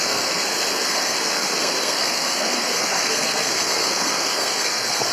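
Jermuk waterfall: water rushing steadily down a broad sloping rock face. A few short sharp sounds cut in near the end.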